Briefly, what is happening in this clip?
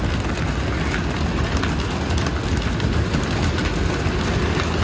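Two Lionel 726 Berkshire O-gauge toy steam locomotives double-heading a freight train, running on three-rail tubular track with a steady, dense rolling clatter of wheels and motors.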